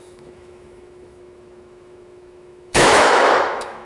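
AirForce Texan big-bore precharged air rifle firing a single shot about three seconds in: one loud report that fades away over most of a second. The radar chronograph clocks this shot at 953.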